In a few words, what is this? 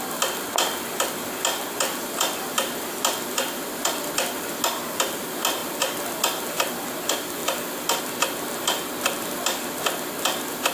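clock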